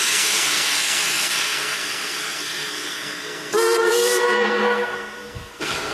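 Steam locomotive sound: a steady hiss of escaping steam, then a loud steam whistle blast about three and a half seconds in that dies away over a second or two, followed near the end by another burst of steam hiss.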